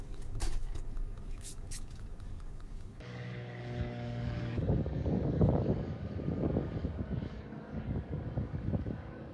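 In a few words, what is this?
propeller airplane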